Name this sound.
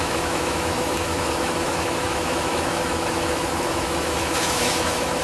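hum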